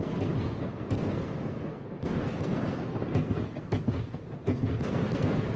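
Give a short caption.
Funke Weißblinker-Dahlien Z2 25-shot firework battery firing.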